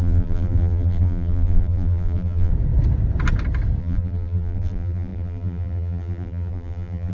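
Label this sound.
car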